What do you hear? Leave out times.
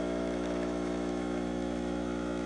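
Breville Dual Boiler espresso machine's vibratory pump humming steadily while it pushes water through the coffee during a pressure-profiled extraction.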